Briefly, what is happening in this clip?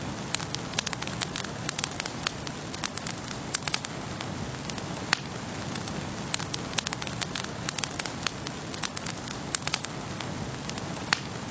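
Steady low hiss with many irregular crackles and pops throughout.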